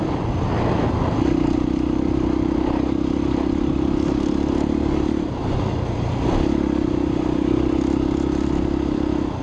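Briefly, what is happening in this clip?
Honda XLR250 enduro motorcycle's single-cylinder four-stroke engine running under way. Its steady note drops out briefly several times before picking up again.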